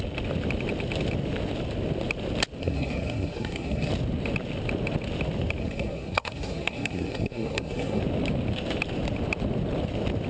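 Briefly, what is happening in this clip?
Mountain bike riding fast down a dirt trail: tyres rumble steadily over the dirt, with wind buffeting the microphone. A few sharp knocks come as the bike goes over bumps.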